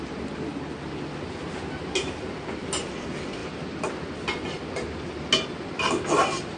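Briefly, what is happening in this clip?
A steel serving spoon scraping and clinking against a metal cooking pot and steel plates as cooked rice is dished out, in many irregular sharp clinks over a steady low hiss.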